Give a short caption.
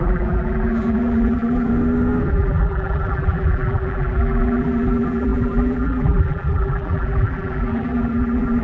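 Nanrobot LS7+ electric scooter's hub motors whining over wind noise on the microphone while riding.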